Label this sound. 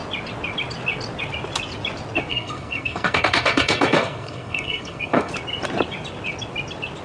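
impact driver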